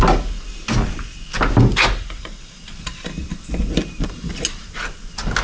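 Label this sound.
footsteps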